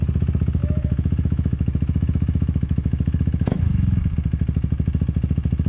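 A freshly rebuilt KTM Duke 390's single-cylinder engine idling with a steady, even pulse. One sharp click comes about three seconds in, with a brief change in the engine note just after it.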